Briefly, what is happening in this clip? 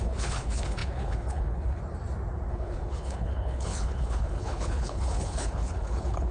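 Work gloves being pulled onto the hands: soft rustling and scratchy handling noises with scattered small clicks, over a low steady rumble.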